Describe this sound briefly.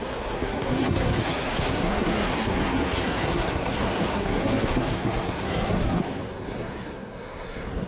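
Clear, shallow creek water rushing over rocks in a riffle, a steady hiss of running water, with wind buffeting the microphone.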